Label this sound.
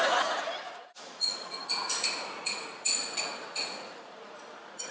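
glassware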